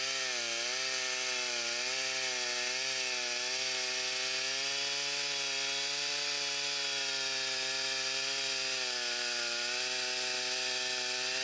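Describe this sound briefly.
Stihl two-stroke chainsaw running at full throttle while cutting through a thick dead oak trunk.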